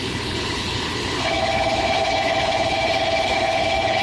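An alarm bell starts ringing about one and a half seconds in and rings steadily for about three seconds, stopping at the end, over a steady low rumble.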